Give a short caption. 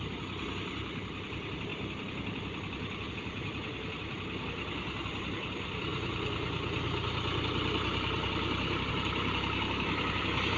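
Al-Ghazi farm tractor's diesel engine running steadily under load as it hauls a trolley heaped with sugarcane, growing steadily louder as it draws near.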